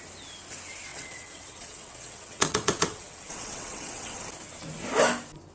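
Ground beef in tomato sauce simmering and sizzling in a frying pan, a steady hiss. About halfway there is a quick run of four clinks, and near the end a short scrape.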